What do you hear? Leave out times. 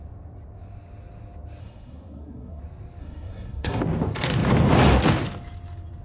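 Steady low rumble and hum inside a moving train.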